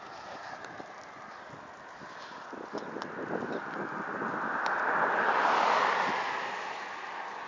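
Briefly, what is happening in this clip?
Wind rushing over the microphone of a moving bike, with a car passing close by.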